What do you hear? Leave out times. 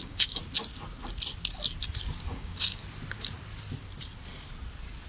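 A small lime squeezed by hand over chopped banana.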